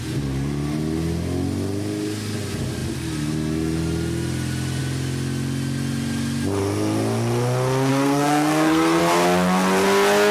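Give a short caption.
Acura RSX Type-S's K20 2.0-litre inline-four, with a cold air intake and full exhaust, doing a dyno pull.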